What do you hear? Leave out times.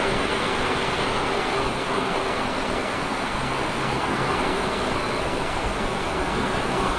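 Drainage pumps at a flood-control pumping station running: a loud, steady mechanical drone with a constant hum over a rushing noise.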